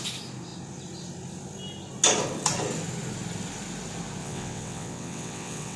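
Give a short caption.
Steady low hum of a running motor and road traffic.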